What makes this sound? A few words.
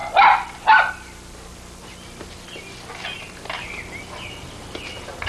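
dog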